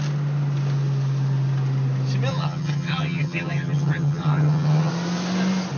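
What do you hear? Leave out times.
Toyota MR2 AW11's 1.6-litre four-cylinder engine heard from inside the cabin while being driven. Its note climbs and falls again several times.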